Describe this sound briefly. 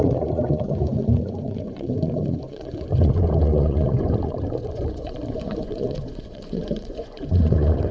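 Muffled underwater water noise heard through a submerged camera.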